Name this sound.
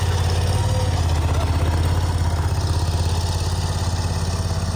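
small engine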